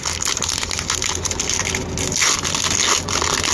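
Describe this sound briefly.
Foil wrapper of a hockey card pack being torn open and peeled off by hand: a continuous crinkling crackle.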